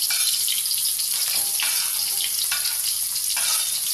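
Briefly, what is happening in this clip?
Sliced shallots and garlic sizzling in hot oil in an aluminium wok. A metal utensil makes short scrapes and taps at irregular intervals as it pushes them off a cutting board into the pan and stirs them.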